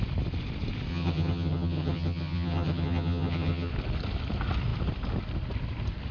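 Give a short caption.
Wind roaring over the microphone on a fast mountain bike descent, with the Orange Stage 6's tyres rumbling over a dirt trail and many small knocks and rattles from the bike as it runs over bumps.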